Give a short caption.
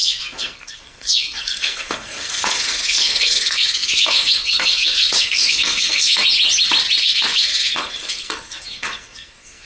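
Bajra millet dough being slapped between the palms to shape a rotla: a long run of short, quick pats.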